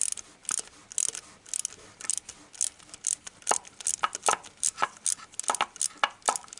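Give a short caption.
Ratchet wrench clicking in quick back-and-forth strokes as it unscrews a bolt on the Honda Civic D17A engine's inner timing belt cover.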